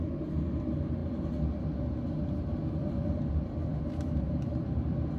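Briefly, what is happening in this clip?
Remko diesel space heater's fan blowing hot air out of a duct into the room: a steady low rush and rumble with a faint even hum.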